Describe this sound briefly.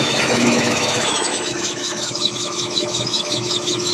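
Alternator test bench running down.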